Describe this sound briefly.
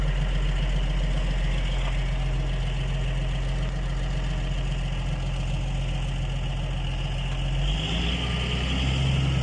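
A motor vehicle's engine runs steadily with a low hum.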